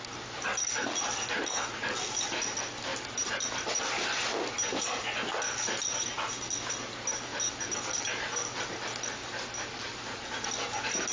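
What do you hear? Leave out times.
Golden retriever making short play noises in irregular bursts as she tries to get a cat to play, with a few quieter stretches between the bursts.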